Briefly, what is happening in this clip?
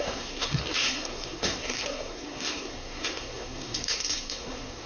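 Crisp baked filo (pie-sheet) pastry crackling and flaking in scattered bursts as the pies are broken apart by hand, with occasional light knocks against a ceramic plate.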